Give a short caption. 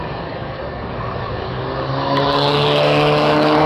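Turbocharged Peugeot 206 race car engine running hard on a test run with a newly fitted turbo.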